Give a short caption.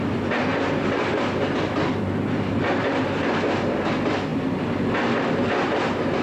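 RER MI79 electric train running, heard from inside the cab.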